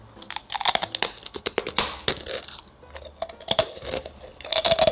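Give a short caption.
Thin, crisp rolled langue de chat (cigarette) cookie crunching as it is bitten and chewed.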